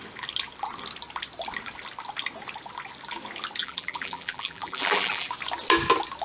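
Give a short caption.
Water trickling and dripping from a bamboo spout into a small stone garden pond, steady throughout.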